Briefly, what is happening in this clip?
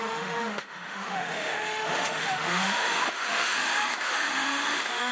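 Rally car engines revving at full throttle, the note climbing through each gear and dropping at the shifts, in several short passes that cut abruptly from one to the next.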